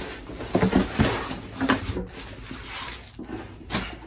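Cardboard scraping, rustling and knocking as a long product box is pulled out of a cardboard shipping carton, in a run of irregular short clicks and bumps.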